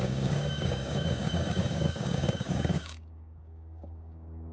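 DeWalt cordless drill running under load, boring into the boat deck to widen the hole for a flush-mount rod holder: a steady high whine over rough grinding. It stops about three seconds in, leaving a low steady hum.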